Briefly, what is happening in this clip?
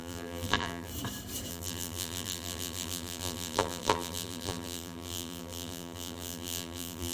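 Stand mixer running.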